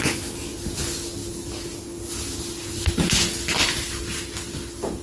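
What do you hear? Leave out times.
Cats scuffling on a bed: a few scattered taps and soft thumps of paws and bodies.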